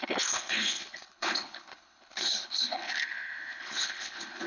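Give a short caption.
Kitchen knife slicing an onion on a plastic cutting board.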